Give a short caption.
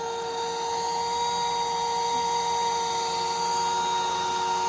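T-Rex 450 electric RC helicopter in flight: a steady high whine from its motor and rotor.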